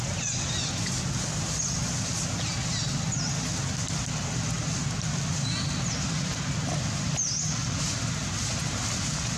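Steady low rumble of outdoor background noise, with short high chirps scattered through it.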